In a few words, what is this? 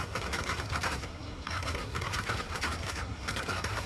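birds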